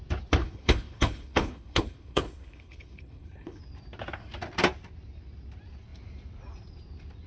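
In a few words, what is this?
hammer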